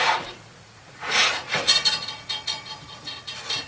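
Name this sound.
hardware handling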